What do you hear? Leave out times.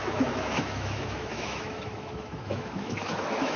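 Sea and wind noise aboard a sailing catamaran under way: waves washing against the hulls and wind buffeting the microphone.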